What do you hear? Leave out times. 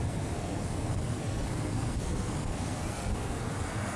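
CNC profile cutter's flame-cutting torch burning through steel plate: a loud, steady rushing hiss over a low, steady hum.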